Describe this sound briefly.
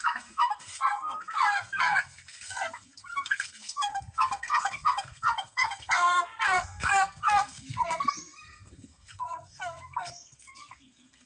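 A flock of poultry calling in fast, overlapping runs of short cries.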